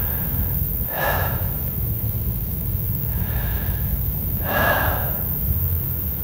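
A person breathing heavily and slowly while lying down: two long breaths about three and a half seconds apart, each carrying a faint whistle, over a steady low rumble.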